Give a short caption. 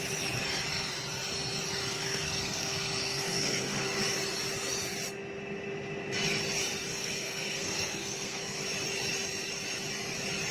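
Steel sickle blade being ground on a motor-driven grinding wheel: a steady hiss of steel against the stone over the constant hum of the running wheel.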